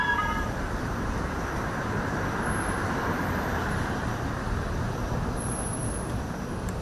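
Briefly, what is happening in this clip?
Fire engine sirens wailing up and down over steady horn tones.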